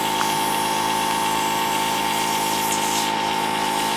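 Dinair airbrush makeup compressor running with a steady hum, with the hiss of cleaning solution being sprayed out through the airbrush into a paper towel to flush out old foundation.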